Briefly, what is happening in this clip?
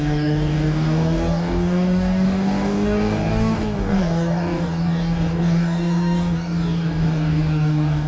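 Classic Mini race car's BMC A-series four-cylinder engine at racing speed, heard from inside the cabin. Its note falls and climbs again through the corners.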